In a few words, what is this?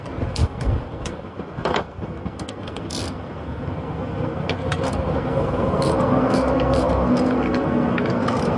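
ratchet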